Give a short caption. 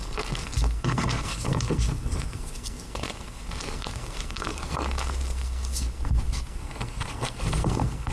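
Chunks of BSN gym chalk coated in dried yellow cornstarch paste being crushed and crumbled by hand.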